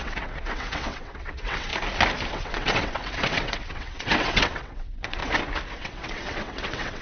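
Stiff insulation paper rustling and crackling in irregular strokes as a large sheet is handled and wrapped around a transformer's coil assembly.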